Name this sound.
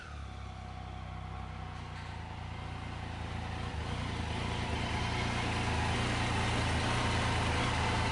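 motorcycle engine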